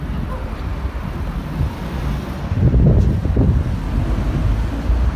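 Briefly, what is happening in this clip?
Street traffic noise.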